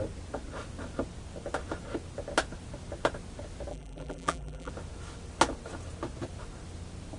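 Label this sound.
antenna cover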